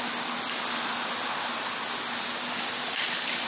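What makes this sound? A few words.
insects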